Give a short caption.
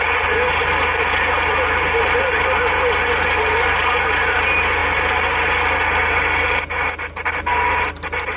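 Receiver audio from a CB transceiver in USB single sideband on the 27 MHz band: garbled voices of distant stations over hiss.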